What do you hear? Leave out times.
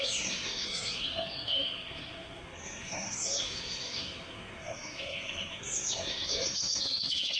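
Birdsong.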